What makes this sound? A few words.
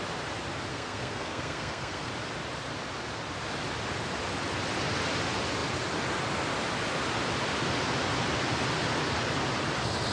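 ambient noise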